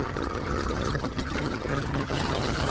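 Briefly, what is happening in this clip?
Wind buffeting the camera microphone over the rattle and crunch of an electric mountain bike's tyres and frame on a stony trail, with many small knocks from loose stones.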